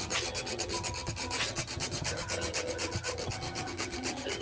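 A woman panting quickly and evenly through her nose, in short sharp breaths, in the 'dog panting' exercise that pushes the belly out to strengthen the diaphragm.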